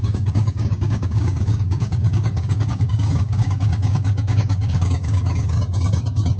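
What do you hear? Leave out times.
Custom Chevrolet C10 pickup's engine running steadily near idle, a loud, even low exhaust note with a rapid pulse.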